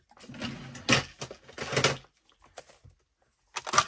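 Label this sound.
paint marker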